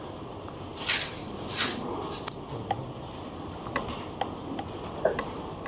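Face-mask packets being torn open and handled, with two short crinkling rustles about a second and one and a half seconds in, then a scatter of faint clicks and taps.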